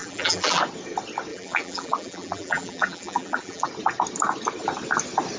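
Hot oil sizzling and crackling around flour-dredged pork chops shallow-frying in a pan, with a steady scatter of sharp pops and one louder burst of crackling about half a second in.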